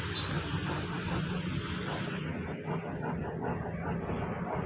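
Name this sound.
bus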